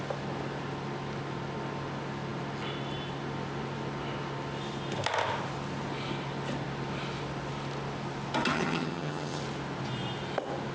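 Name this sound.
hot air station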